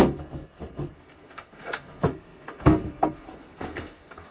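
Parmak Super Energizer 5 electric fence charger being fitted onto a beadboard wall: about ten irregular knocks and clunks of its plastic case against the boards as it is pressed and settled into place.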